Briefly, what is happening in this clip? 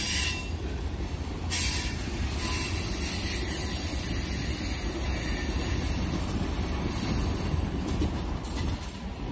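Freight train cars rolling past with a steady low rumble, wheels squealing at a high pitch on and off, with occasional clatter.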